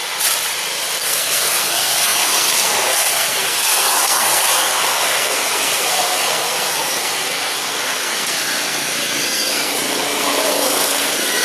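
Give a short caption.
Steady engine noise that swells gradually.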